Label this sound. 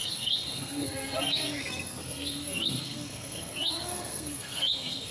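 bird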